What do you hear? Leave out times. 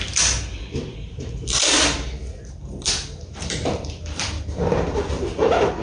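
Scattered rustles, clicks and knocks of hands handling a latex balloon and sticky tape while fixing the balloon to a wall.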